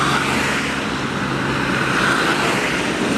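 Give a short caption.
A siren wails, rising and falling several times over an engine running.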